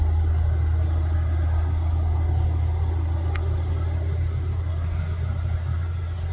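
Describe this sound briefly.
Wind buffeting the microphone: a steady low rumble.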